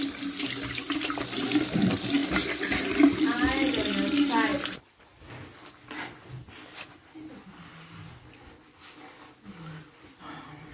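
Tap water running into a sink while hands splash it onto the face to rinse off a face mask; the water stops abruptly about five seconds in. Faint rubbing of a cloth towel on the face follows.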